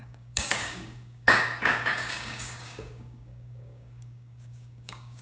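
Metal lipstick case handled and capped: two sharp knocks about a second apart, the second with a brief ring. A faint click follows near the end.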